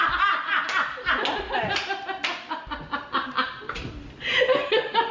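Two women laughing hard in quick, high-pitched bursts, with a few sharp smacks among the laughter.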